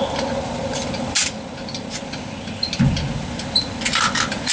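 Sharp metallic clicks and clacks of a Glock 27 .40 pistol being worked by hand, about four of them, with a dull thud midway and the loudest click near the end. They fit a stoppage being cleared, which the shooter puts down to the extended magazine and his grip.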